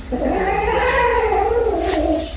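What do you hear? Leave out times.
Persian cat caterwauling during mating, a female in heat with a male: three long drawn-out yowls.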